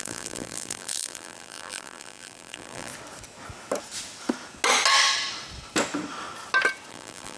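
Hand tools and bolts clinking and knocking as the valve cover bolts come out with a Torx bit and the cover comes off the engine: scattered light clicks, then two sharp metal clinks that ring briefly about four and a half seconds in, followed by a few smaller knocks.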